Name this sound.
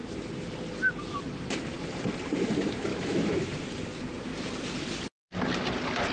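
fish splash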